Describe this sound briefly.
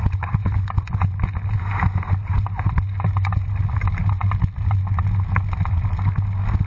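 Mountain bike rolling down a rough, rocky dirt singletrack, heard from a camera riding along: a steady wind rumble on the microphone with constant small knocks and rattles from the bike over the bumps.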